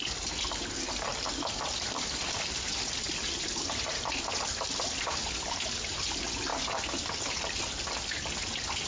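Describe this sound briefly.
Water wheel turning.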